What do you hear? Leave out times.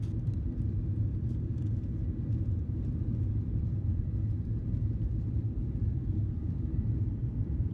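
Jet airliner rolling on the runway, heard from inside the cabin beside the wing: a steady, loud low rumble of the turbofan engines and wheels, with a faint engine whine above it.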